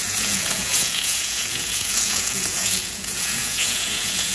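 Venison slices and vegetables sizzling steadily on a hot cast-iron griddle over a tabletop gas stove.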